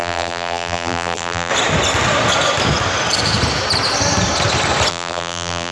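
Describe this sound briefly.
Basketball game in play: the ball bouncing on the court in a run of irregular thuds, with a few short high squeaks.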